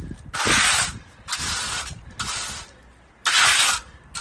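Hand trowel scraping across wet concrete in a series of short sweeping strokes, with a pause about two and a half seconds in, as the fresh concrete footing is levelled.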